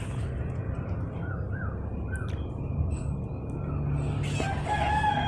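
A rooster crows once near the end, one long held call. A few short bird chirps come earlier.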